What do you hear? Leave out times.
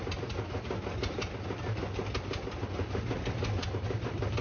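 Engine running steadily with a fast, even knocking rattle.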